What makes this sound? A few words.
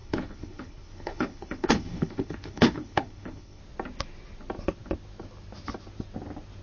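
clicks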